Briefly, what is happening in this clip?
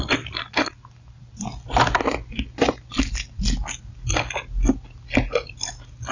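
Close-miked eating of spicy Chinese mala snacks: biting and chewing with many sharp, wet mouth clicks and crunches, in irregular bursts with a few short pauses.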